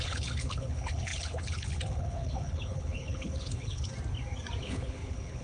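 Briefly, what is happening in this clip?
Outdoor ambience: scattered faint bird chirps and a thin steady high tone over a low steady rumble.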